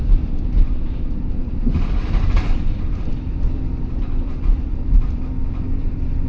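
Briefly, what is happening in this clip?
Inside a moving Alexander Dennis Enviro400 double-decker bus on a Dennis Trident chassis: the diesel engine and transmission running with a steady drone under a low road rumble, with short rattles from the cabin.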